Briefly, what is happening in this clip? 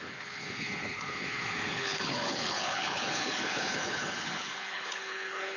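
Radio-controlled model airplane in flight.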